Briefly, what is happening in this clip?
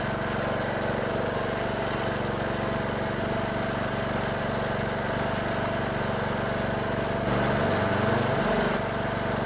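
Briggs & Stratton Intek 18.5 hp single-cylinder OHV riding-mower engine running steadily, staying running on its own with a new spark plug in place of a fouled one.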